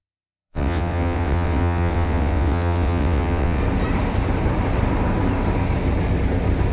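Steady low engine and road rumble inside a moving tour bus, cut off suddenly by a half-second of silence about half a second in. A steady low rumble and hiss of vehicle noise follows.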